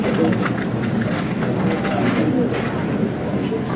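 Indistinct murmur of people talking quietly in a meeting room, with small scattered knocks and rustles.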